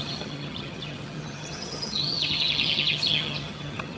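A songbird sings a short, rapid trill of high notes about two seconds in, lasting a little over a second, over a steady background hiss.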